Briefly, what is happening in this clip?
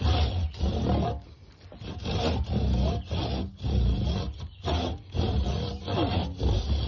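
Worm fiddling.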